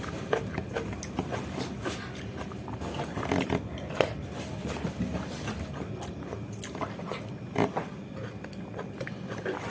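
A person chewing and biting food close to the microphone while eating by hand, heard as irregular small mouth smacks and clicks, with a few louder ones.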